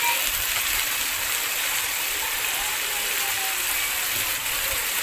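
Finely chopped onions sizzling steadily in hot oil in a karahi while a wooden spoon stirs them, as they are fried toward brown.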